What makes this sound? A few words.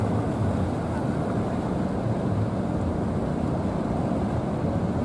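boat engine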